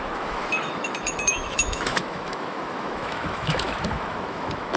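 Small clinks and knocks of fishing gear being handled in a kayak's storage well, with a cluster of light ringing clinks about a second in and sharper knocks later, over a steady wash of river and wind noise.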